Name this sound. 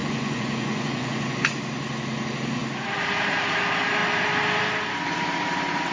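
fire scene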